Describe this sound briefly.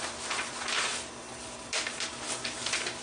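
Handling noise: a string of light rustles, clicks and taps, unevenly spaced, from paper and small parts being handled, over a faint steady hum.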